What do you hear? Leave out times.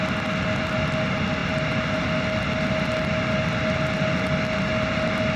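Fuji Dream Airlines Embraer regional jet's twin turbofan engines at taxi idle as the jet taxis. A steady engine whine holds one constant tone, with a hiss and low rumble beneath it.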